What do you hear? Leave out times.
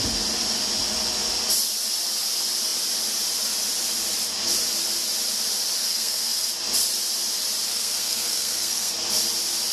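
Compressed-air spray gun with a suction-feed cup spraying paint: a loud, steady hiss of air and atomised paint.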